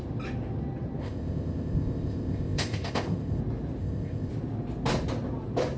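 Kitchen cleaning knocks over a steady low rumble: a sharp knock followed by a short clatter about two and a half seconds in, then two more sharp knocks near the end, like things being put down and cupboard doors shut.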